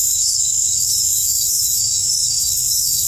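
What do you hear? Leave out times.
Night chorus of crickets: a steady, high-pitched trilling that pulses evenly.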